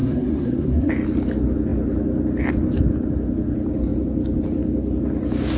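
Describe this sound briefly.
A few faint clicks and scrapes from gloved hands handling a baitcasting rod and reel as the jig is let fall, over a steady low hum.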